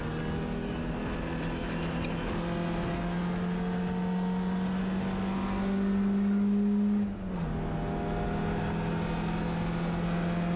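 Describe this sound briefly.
Onboard sound of an MGB racing car's four-cylinder B-series engine under full throttle, its note climbing steadily through the gears.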